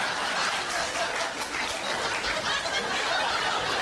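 Studio audience laughing and applauding, a steady loud wash of clapping and laughter.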